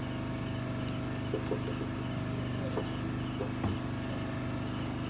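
Night insects such as crickets chirring steadily over a constant low hum, with a few short ticks and clicks. The sharpest click comes about three and a half seconds in.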